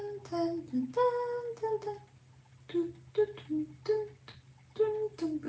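A woman humming a tune softly, in short held notes that step up and down in pitch with little gaps between them, over a faint steady low hum.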